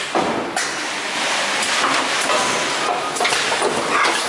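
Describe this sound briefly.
Fully automatic thermoform fill seal packaging machine running: a dense, continuous clatter of short mechanical knocks and clicks over a hiss of air from its pneumatic cylinders as the stations cycle.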